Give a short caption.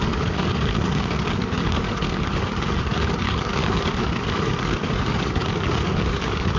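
Ground fireworks fountain burning steadily: a continuous hissing spray of sparks with a dense fine crackle, like rain on a surface.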